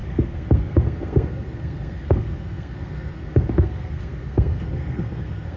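Aerial firework shells bursting in quick, irregular succession, about ten deep booms over a steady low rumble.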